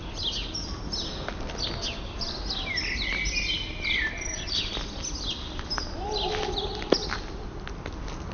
playground, Maybachufer, Berlin, Deutschland - playground ambience
cold SUnday early evening, playground Schinkestr./Maybachufer, normally you'd expect a few parents with kids here, but it's cold and there's corona virus spreading. A few youngsters playing soccer, very rough and obviously contrary to the rules of conduct demanded by the government.
(Sony PCM D50, DPA4060)